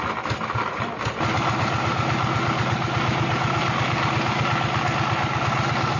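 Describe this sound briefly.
Single-cylinder stationary diesel engine idling with a regular chugging beat.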